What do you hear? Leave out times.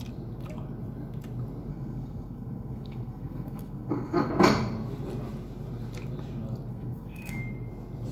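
A person eating a peeled boiled egg.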